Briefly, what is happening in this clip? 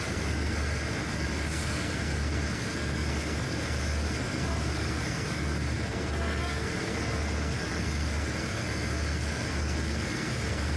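Diesel engines of a standing passenger express train idling, a steady low pulsing hum.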